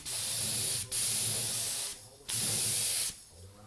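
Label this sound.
spray gun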